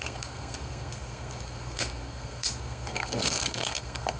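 Blind-bag toy packaging being handled, crinkling and rustling, with a couple of sharp clicks about two seconds in and more crinkling after three seconds.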